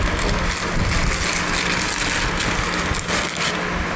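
Clear plastic packet rustling and crinkling as it is handled and opened close to the microphone, with irregular sharp crackles.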